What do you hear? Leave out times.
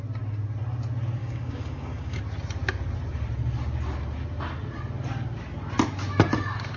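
A plastic security camera housing being handled and prised apart with a screwdriver: scattered sharp clicks and knocks of plastic and metal, over a steady low hum.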